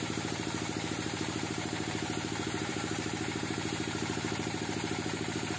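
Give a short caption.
Homemade band sawmill running steadily, its band blade sawing lengthwise through a large gmelina (white teak) log.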